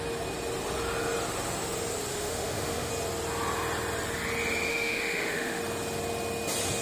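Osaka Metro 21 series subway train pulling in and braking to a stop at the platform: a steady rumble and hum, with whining tones that rise and fall. A short hiss comes just before the sound cuts off suddenly near the end.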